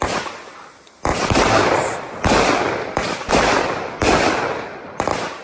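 A 200 gram WINDA Fireworks cake firing shot after shot: about nine sharp bangs roughly a second apart, with a quick double bang near the end, each followed by a fading crackle from the bursting stars.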